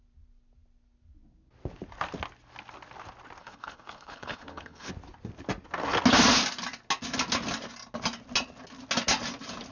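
Old chainsaw chains rattling and clinking, the loose metal links clattering as they are handled and dropped into a steel bucket. The loudest clatter comes a little past the middle, and the sound cuts off suddenly near the end.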